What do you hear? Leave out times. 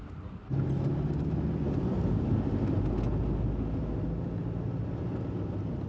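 Steady engine and road drone heard inside a moving van.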